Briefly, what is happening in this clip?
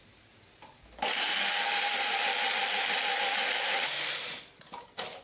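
Bullet-style mixer grinder motor running, grinding chutney into a paste.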